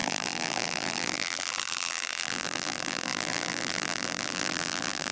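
Shotcrete being sprayed from a hose nozzle: a steady, loud rush of compressed air carrying wet concrete. The hiss turns sharper and thinner for about a second, around two seconds in.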